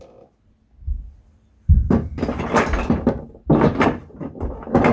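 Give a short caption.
Rummaging noise.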